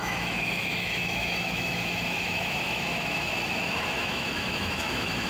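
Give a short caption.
A Tokyo Metro Marunouchi Line 2000-series subway train pulls out of the station and picks up speed past the platform, its motors and wheels running.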